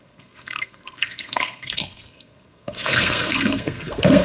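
Hands splashing natural sheep sausage casings about in a stainless steel bowl of water, with irregular drips and splashes. Near the end comes a steadier wash of water, and one sharp clunk a little past four seconds.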